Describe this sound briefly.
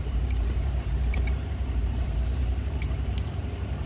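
A steady low hum.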